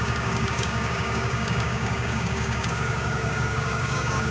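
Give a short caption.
Truck engine running steadily while driving, heard from inside the cab.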